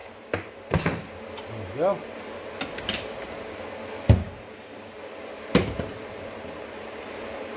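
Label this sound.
drill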